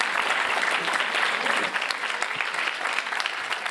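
Audience applauding, a dense clapping that begins to thin out near the end.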